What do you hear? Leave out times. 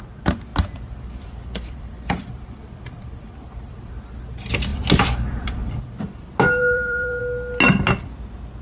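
A hammered-metal pot lid set onto a metal pot.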